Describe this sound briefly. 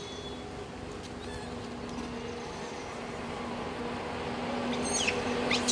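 A motor vehicle's engine running close by.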